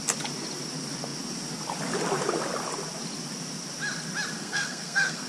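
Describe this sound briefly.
Stream-side outdoor sound: a steady high insect trill over running water, broken by a few brief louder rustles or splashes.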